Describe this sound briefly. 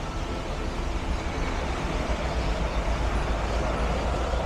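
City street traffic on wet roads: a steady low rumble of trucks, buses and cars running.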